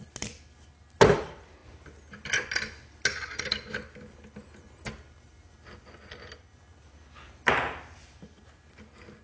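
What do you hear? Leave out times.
Knocks and metal clinks as a wooden bowl is unscrewed from a mini lathe's screw chuck and a four-jaw scroll chuck is fitted to the spindle.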